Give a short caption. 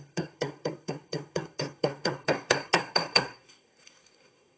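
Small hammer tapping a pin into the steel frame of a Browning Hi-Power pistol to retain the sear lever.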